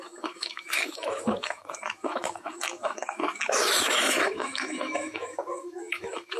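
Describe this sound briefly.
Close-up wet chewing and lip smacking of a man eating rice and smoked pork. It comes in quick clicks and smacks.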